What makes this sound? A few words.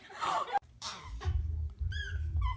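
baby laughter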